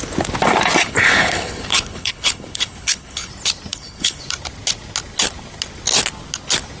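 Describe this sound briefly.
Metal striker scraped again and again down a homemade ferrocerium firesteel rod, throwing sparks onto magnesium shavings on an Esbit solid-fuel tablet in a folding stove.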